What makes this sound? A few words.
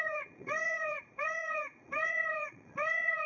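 peacock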